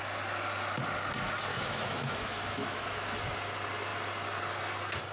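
Electric oven running with a steady whirring noise over a low hum, with several sharp knocks and clicks through it; the whirring drops away near the end.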